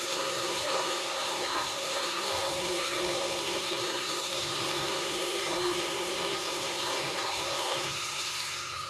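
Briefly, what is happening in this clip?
Pumpkin J-J1110 jigsaw sawing through a 20 mm pine board, with a dust extractor drawing through a hose on the saw.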